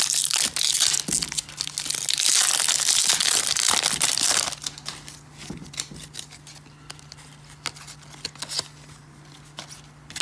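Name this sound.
wax pack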